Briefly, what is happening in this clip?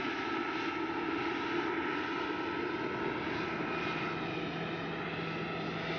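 Jakadofsky Pro 6000 model gas turbine powering a large radio-controlled scale Aérospatiale Gazelle helicopter in flight.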